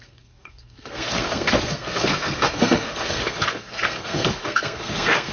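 Plastic bubble wrap being pulled and handled: a dense crinkling rustle with scattered crackles, starting about a second in.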